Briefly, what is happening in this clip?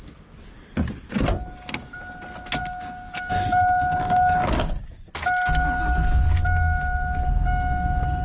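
Pickup truck.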